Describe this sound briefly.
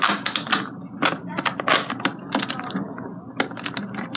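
LEGO bricks being handled and pressed onto a baseplate by hand: many irregular, sharp plastic clicks and snaps.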